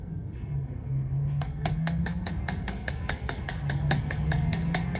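Hydrogen peroxide pouring from a measuring cup through a funnel into a plastic bottle, glugging as a rapid, even run of small clicks, about six a second, from about one and a half seconds in.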